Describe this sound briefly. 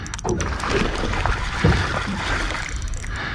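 Water lapping against a small boat's hull, with wind and handling noise and irregular fine ticking from a spinning reel as a hooked fish is played on the rod.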